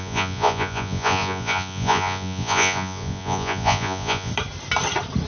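A metal spoon stirring chopped vegetables sautéing in a metal pot, with repeated irregular clicks and scrapes of the spoon against the pot over a light sizzle.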